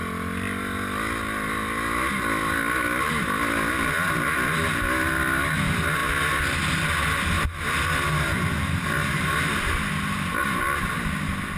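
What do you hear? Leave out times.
Honda CRF250R dirt bike's single-cylinder four-stroke engine revving hard and easing off again and again, its pitch rising and falling as the rider accelerates, shifts and slows for corners, heard from on the bike.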